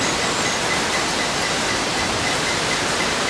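Steady outdoor ambience: an even background hiss with faint high insect chirps near the start.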